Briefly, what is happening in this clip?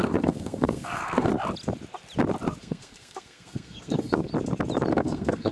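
Broody mother hen clucking and growling at close range, guarding her chicks, with the chicks' small high peeps in between.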